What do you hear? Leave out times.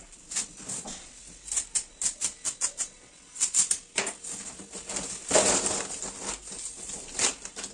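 Plastic bag rustling and pinhão seeds rattling as they are tipped into a plastic colander.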